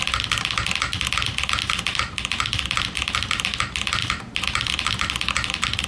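Fast typing on a top-mount Martingale custom mechanical keyboard with Gateron Summertime linear switches and GMK Foundation keycaps: a dense, even run of keystroke clacks, a little bright, with brief pauses about two and four seconds in.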